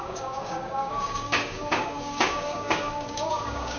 Essaouira, Derb Ibn Khaldoun, Hassans store
Africa, Morocco, Essaouira, tea